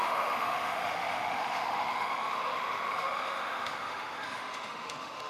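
ESU LokSound decoder in an HO-scale SD70ACe model playing a recorded EMD diesel locomotive engine sound through its small onboard speaker, fading as the locomotive pulls away. Light clicking from the model wagons' wheels on the track comes through as the train passes.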